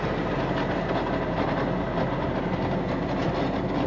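Tractor engine running steadily while pulling a disc implement through the field.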